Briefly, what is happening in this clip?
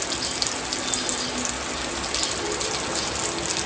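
Spice-coated chicken pieces frying in hot oil in a pan: a steady sizzle with fine crackling throughout.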